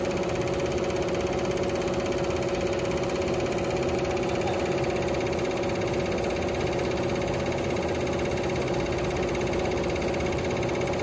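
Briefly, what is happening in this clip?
Maatri Lejia multi-head computerized embroidery machine running, its needle heads stitching into a woven mat. The sound is an even mechanical running with a steady hum.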